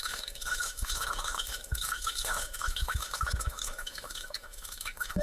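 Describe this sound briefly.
Rapid wet clicking and crackling sounds close to the microphone, in dense runs broken by a few short pauses.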